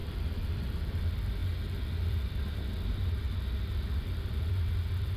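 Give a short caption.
Steady low rumble inside an Airbus A330-200 flight deck while the airliner taxis, with a faint steady whine over it.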